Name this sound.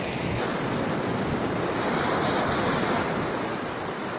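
ocean waves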